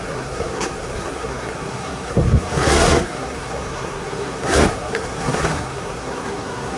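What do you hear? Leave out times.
Industrial sewing machine's motor humming steadily while idling.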